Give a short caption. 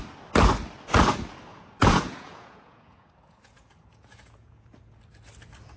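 Gunfire from a competition shooter.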